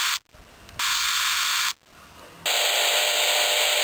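Loud rushing radio hash from the superregenerative receiver of a toy walkie-talkie converted from 27 MHz to 28 MHz AM. The hiss cuts out twice for about half a second each, then comes back.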